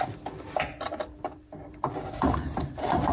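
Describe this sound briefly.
Irregular clicks, small rattles and rustles of a wiring harness and its plastic parts bag being handled and unwrapped, with short pauses between.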